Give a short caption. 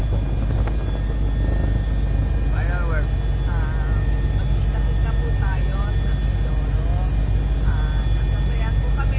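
Helicopter cabin noise in flight: a loud, steady drone from the rotor and engine, deep and constant, with a steady high whine over it.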